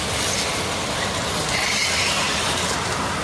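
Scale RC mud truck driving, a steady low rumble with a brief brighter sound about halfway through.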